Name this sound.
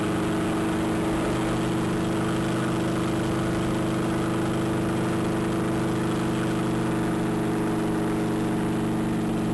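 helicopter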